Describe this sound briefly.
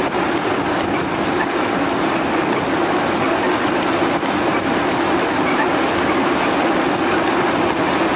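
Steady rushing noise with an even low hum, the wind and engine noise of a ship under way.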